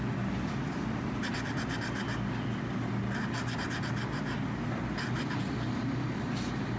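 Pen tip scratching on Moleskine sketchbook paper in a few quick runs of short, rapid strokes, as small details are hatched in, over a steady low background hum.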